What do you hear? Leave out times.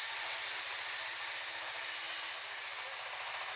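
Sawmill band saw running and ripping a long slab of wood, a steady loud machine noise with a high hiss from the cut.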